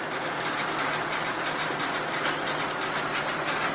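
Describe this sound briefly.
Cabletool 22W cable-tool drill rig running, a loud steady engine and machinery clatter.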